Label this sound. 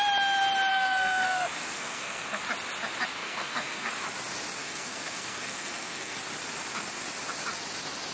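rooster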